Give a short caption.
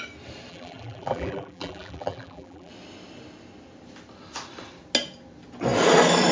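Knife cutting a slice of iced sponge cake, with soft taps and scrapes of the blade on the ceramic plate.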